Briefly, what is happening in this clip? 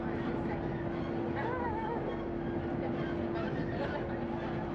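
Interior running noise of a JR West Series 115 electric train at speed: wheels rumbling on the rails under a steady hum.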